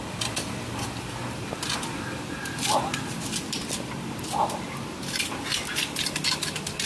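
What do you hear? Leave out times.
Scattered sharp crackles and clicks from smouldering straw embers being poked with a bamboo stick.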